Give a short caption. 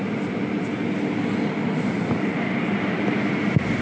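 Automatic car wash working over the car, heard from inside the cabin: a steady rush of water spray and brushes against the body and glass.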